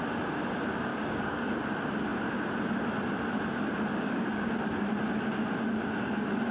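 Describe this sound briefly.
Gwangju Metro Line 1 subway train running at speed through a tunnel.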